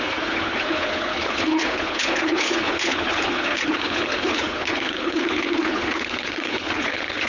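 Ride noise of a vehicle lurching over a rough, rutted mud road: a steady running noise with frequent irregular rattles and knocks as it jolts.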